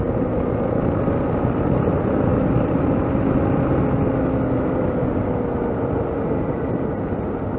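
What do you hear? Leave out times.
Suzuki DR650's single-cylinder four-stroke engine running under way, its note drifting up and down with the throttle, over a steady rush of wind and road noise.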